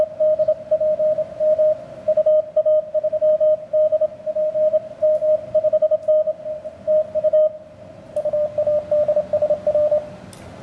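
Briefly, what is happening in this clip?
Morse code (CW) tones from a ham radio transceiver tuned to the 17-metre band: a keyed tone near 600 Hz over band hiss.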